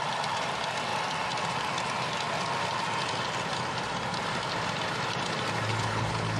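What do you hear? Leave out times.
Large arena crowd applauding and cheering steadily.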